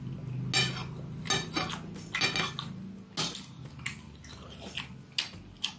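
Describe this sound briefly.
Metal spoon clinking and scraping against a plate while scooping rice and soto.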